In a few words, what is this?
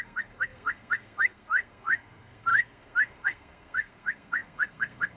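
puppy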